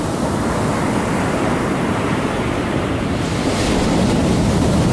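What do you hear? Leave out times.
Surf.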